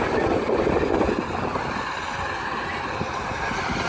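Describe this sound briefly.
Preet combine harvester at work in standing wheat: its diesel engine and threshing machinery make a steady drone.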